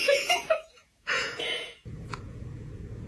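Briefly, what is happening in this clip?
A dog licking a man's bald head, in two short bouts of quick wet licks and smacks, over a steady low hum.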